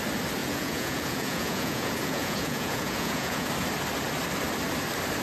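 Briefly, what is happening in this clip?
Mountain stream rushing over rocks and boulders: a steady, even rush of water.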